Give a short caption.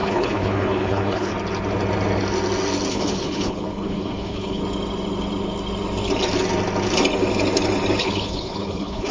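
Benchtop pillar drill switched on and running with a steady hum while it drills holes through a metal plate, the cutting growing rougher now and then as the bit goes through.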